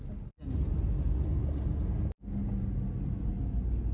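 Car engine and road rumble heard from inside the cabin while driving, a steady low drone that gets louder about half a second in as the car pulls away. It cuts out briefly twice.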